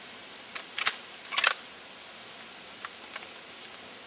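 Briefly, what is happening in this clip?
Twigs snapping and brush crackling underfoot as people push through dense undergrowth.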